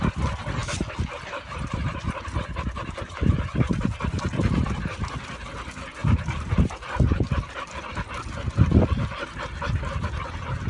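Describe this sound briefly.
A pack of leashed dogs on a walk, panting, with scattered small clicks and clinks throughout.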